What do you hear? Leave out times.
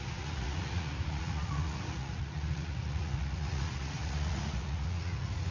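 Engines of several demolition-derby cars running together in a large indoor arena: a loud, steady low rumble.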